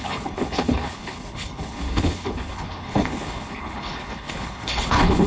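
Bottles and a paper drink carton being handled at an open refrigerator door pocket, with scattered knocks and light clinks about a second apart, then one louder thud a little over four and a half seconds in.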